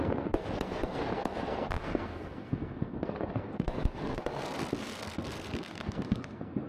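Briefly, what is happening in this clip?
Consumer aerial fireworks going off in rapid succession: launch shots, bursts and dense crackling with no pause.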